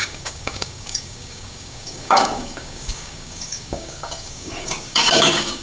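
A few scattered clinks and knocks of metal kitchenware, the loudest about two seconds in and a quick run of them near the end.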